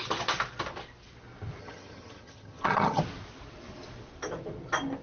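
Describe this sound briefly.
Empty glass canning jars clinking and knocking against each other as they are gathered up: scattered clatters.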